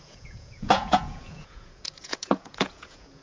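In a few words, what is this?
pouring water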